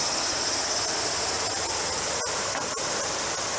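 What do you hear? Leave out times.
Steady, high-pitched chorus of insects buzzing.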